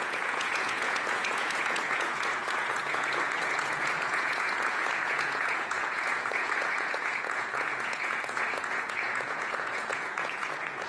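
Audience applauding: many people clapping steadily at a constant level.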